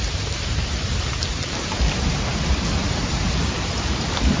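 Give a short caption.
Rain falling steadily during a thunderstorm, with a low rumble of thunder that swells and fades underneath and scattered sharp raindrop ticks.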